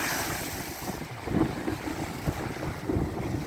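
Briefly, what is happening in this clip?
Stormy sea surf breaking against a broken concrete embankment and washing over it, with heavy wind buffeting the microphone.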